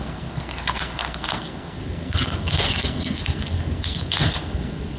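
Clear plastic candy wrappers crinkling in the hand as wrapped pieces of nougat are handled: faint scattered crackles, busiest in the middle, with a sharper one near the end.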